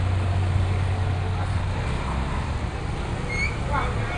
walking in the traditional market, Traffic Sound